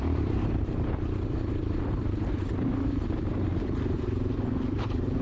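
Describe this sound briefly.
Enduro motorcycle engine running steadily under way off-road, holding a fairly even pitch.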